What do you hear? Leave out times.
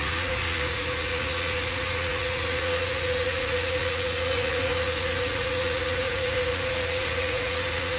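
Media blasting cabinet in use: the blast gun gives a steady hiss of compressed air and abrasive grit striking a round metal stove part. Under it runs a constant hum with one steady tone.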